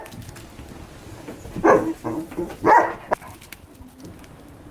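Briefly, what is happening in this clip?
Alano español dog barking.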